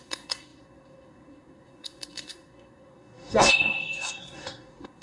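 Plastic toy knife being handled, with small sharp clicks and taps in groups of three and four. Just under three and a half seconds in, the knife is swung, making a loud swish of about a second with a ringing, blade-like tone. A few more clicks follow.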